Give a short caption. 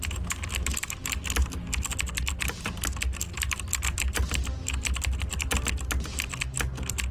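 Rapid, continuous keyboard typing.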